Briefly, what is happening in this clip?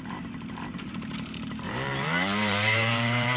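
Small two-stroke moped engine revving up and down repeatedly as it is ridden over grass.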